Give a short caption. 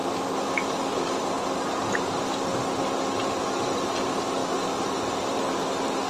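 Hot oil sizzling steadily as pieces of a steamed grated-potato and wheat-flour snack fry in a pan, with a few faint pops.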